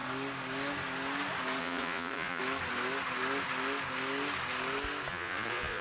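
Car engine held at high revs while the car spins donuts, its pitch wavering up and down about twice a second over the steady squeal and hiss of spinning rear tires. The revs drop near the end.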